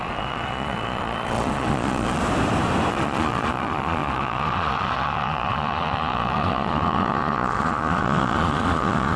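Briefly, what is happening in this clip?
Jet engines of a Boeing 737-300 (CFM56) running as the airliner rolls along the runway after landing.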